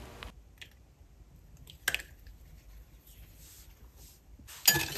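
Mostly quiet room tone with a single sharp click about two seconds in, a metal spoon touching the glass mixing bowl. Near the end a louder stretch of small clicks and scraping starts.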